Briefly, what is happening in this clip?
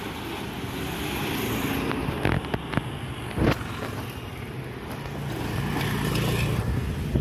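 Street noise with a small motor vehicle, such as a scooter or motorbike, passing close.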